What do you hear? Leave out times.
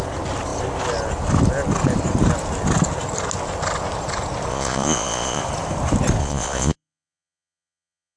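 Hoofbeats of thoroughbreds galloping on a dirt track, uneven low thuds under a steady outdoor rumble.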